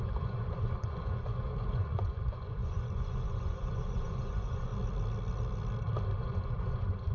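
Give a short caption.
Wind buffeting a handlebar-mounted GoPro's microphone on a moving road bike, a loud, unsteady low rumble mixed with tyre noise on asphalt. A few sharp clicks stand out.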